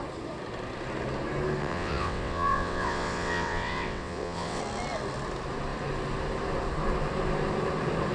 Кызылский, Республика Тыва, Россия - Eerbek township.
Children playing, old man greeting, cars, door scratch. Very windy.
Tech.: Marantz PMD-661 (int mics) wrapped on fleece.